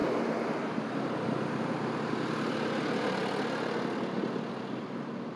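Road traffic: a passing car's tyre and engine noise, fading gradually.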